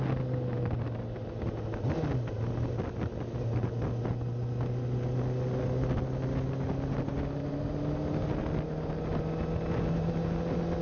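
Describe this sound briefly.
Kawasaki ZX-10RR's inline-four engine at racing speed, heard from on the bike.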